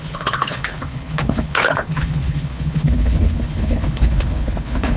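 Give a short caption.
Kindling burning in a brick wood-fired oven, crackling with irregular sharp snaps as it catches.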